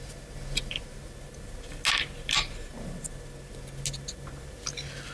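Small laser-cut plywood model parts clicking as they are fitted together by hand: a handful of short clicks, the two loudest about one and a half seconds in.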